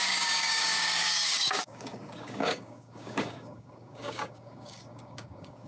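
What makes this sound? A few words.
circular saw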